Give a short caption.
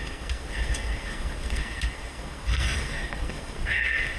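Climbing gear handled on a rope: small metallic clicks and jingles of carabiners and hardware.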